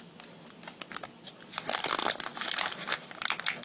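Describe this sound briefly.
Foil Pokémon trading-card booster pack wrapper being opened.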